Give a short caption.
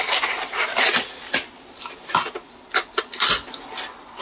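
Craft work on painted foam board with a hobby knife: scattered taps, clicks and rubbing as the board is cut, pressed and handled.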